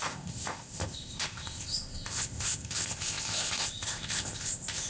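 Stiff hand brush scrubbing and sweeping dirt out of a wire bird cage onto a board, in quick repeated strokes, about two to three a second, with a brief squeak about two seconds in.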